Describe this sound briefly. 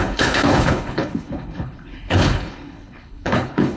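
Wire guinea pig cage being handled: its wire panels and plastic parts rattle and knock in a string of clatters.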